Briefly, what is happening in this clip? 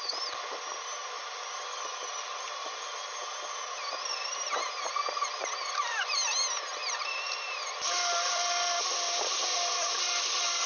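Handheld rotary tool with a small sanding drum running at high speed against steel vise parts, its whine wavering in pitch as the bit is pressed on and eased off the metal.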